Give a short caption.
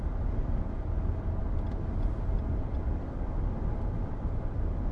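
Steady low road and tyre noise inside the cab of a 2022 Nissan Frontier Pro-4X cruising at highway speed on all-terrain tyres.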